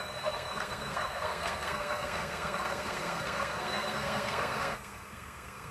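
Electric drive motor and gears of an RC model Scania 4x4 truck whirring steadily under load as it crawls up a steep slope. The whirring stops about four and a half seconds in.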